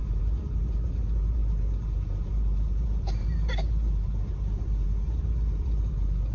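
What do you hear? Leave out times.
Chevrolet Nova's engine running steadily at low speed in slow traffic, heard from inside the car as a low, even rumble.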